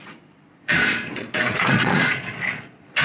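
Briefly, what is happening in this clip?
Hand-lever french fry cutter pressing a potato through its metal blade grid.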